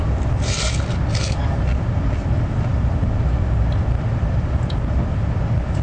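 AVE high-speed train running at speed, heard inside the passenger car: a steady deep rumble of wheels on rail with rushing air noise over it, and a few brief hissing surges, about half a second in and again near the end.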